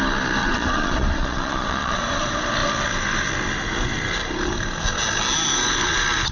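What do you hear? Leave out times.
KTM 250 SX-F four-stroke single-cylinder motocross engine revving up and down under hard acceleration and shifting while racing.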